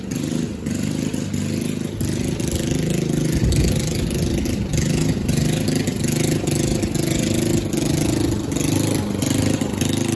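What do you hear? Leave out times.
Toro walk-behind lawn mower's small engine running steadily while mowing.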